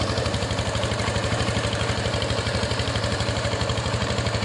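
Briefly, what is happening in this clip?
Changchai single-cylinder diesel engine of a two-wheel walking tractor running steadily under load while its rotary tiller works the soil, with an even chugging.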